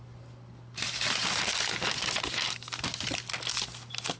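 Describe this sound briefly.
Notebook paper being crumpled and torn, in crackling, rustling bursts.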